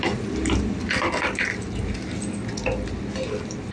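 Steel spoon stirring a thick rice-flour and water paste in a ceramic bowl: soft squishing broken by a few short clicks of the spoon against the bowl, the loudest about three and a half seconds in.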